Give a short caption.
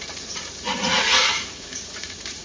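Diced onions sautéing faintly in hot oil in a pot, with a spatula stirring and scraping through them a few times.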